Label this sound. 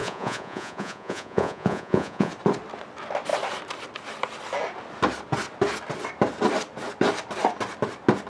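paintbrush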